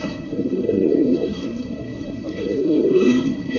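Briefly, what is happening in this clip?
Domestic pigeons cooing.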